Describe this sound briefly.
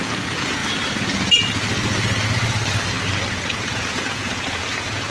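Street traffic: a motor vehicle's engine running over a steady wash of outdoor noise.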